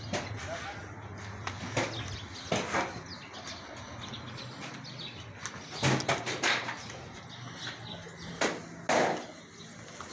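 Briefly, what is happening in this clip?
Irregular knocks and clatters over a steady low hum.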